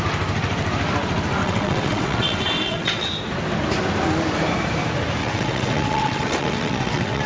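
Steady road traffic noise with a low engine hum, and a brief high beep about two and a half seconds in.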